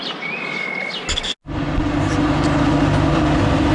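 Birds chirping with one short whistle; about one and a half seconds in, after a brief dropout, a louder steady machine hum takes over: the river pump on its floating pontoon running.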